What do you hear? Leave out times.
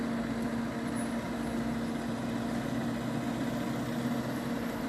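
Valtra N154 tractor's diesel engine running under heavy load at a steady pitch as it struggles through deep snow with its front loader, growing gradually louder as the tractor comes closer.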